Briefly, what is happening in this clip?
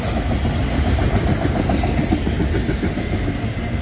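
Freight train of autorack cars rolling past at close range, with a continuous rumble of wheels on the rails.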